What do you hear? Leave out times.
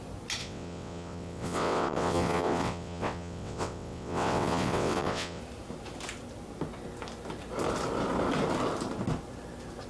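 Large cardboard box being opened by hand.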